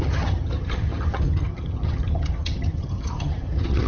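Close-miked chewing and biting of crunchy fried food, with crisp crackles and wet mouth clicks. There is a single dull low thump about one and a half seconds in.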